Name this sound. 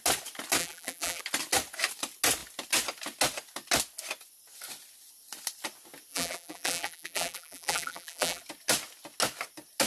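bamboo chopping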